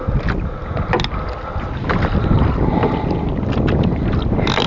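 Wind buffeting the microphone over the steady low rumble of a small outrigger fishing boat. A few short sharp clicks come through, and there is a brief rasp near the end.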